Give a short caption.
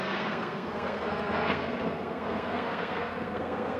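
C-130 Hercules four-engine turboprop transport droning overhead, a steady layered hum that gradually fades as the aircraft moves away.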